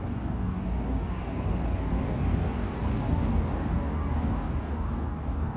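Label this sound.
road traffic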